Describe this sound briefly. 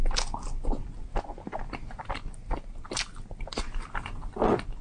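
A person biting into and chewing soft chocolate-glazed bread filled with chocolate sauce, close to the microphone: wet mouth sounds and many small irregular clicks.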